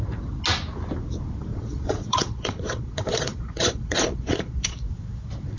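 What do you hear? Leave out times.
Small glass ink bottles and a glass dropper handled on a table.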